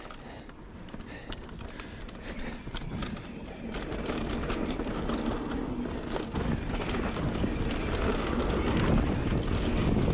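Mountain bike riding down a dirt singletrack trail: a steady rush of tyre and wind noise with many small rattling clicks from the bike, growing louder about three and a half seconds in.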